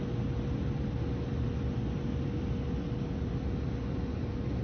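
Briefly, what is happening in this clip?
Steady low rumble of a donut shop's kitchen machinery, with a constant mid-pitched hum.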